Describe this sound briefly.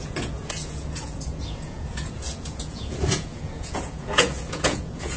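Plastic detergent bottle and measuring cap being handled and set down at a top-loading washing machine: irregular light knocks and clatters.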